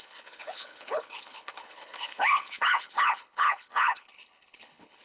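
Small long-haired dog giving a couple of faint short whines, then five quick excited yips, a little over two a second, about halfway through.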